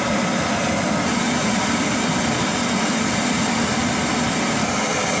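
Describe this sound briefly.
Gas torch flame roaring steadily as it heats a driveshaft U-joint yoke, softening the plastic injected into the stock joint that holds it in place so the joint can be pressed out.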